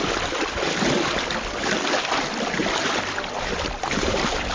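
Shallow water splashing and sloshing as a hand scoop net is pushed and worked in against a reedy bank to drive fish into it.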